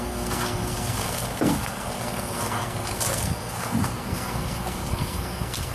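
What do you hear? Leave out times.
Footsteps of someone walking outdoors, as scattered light clicks over a steady mechanical hum.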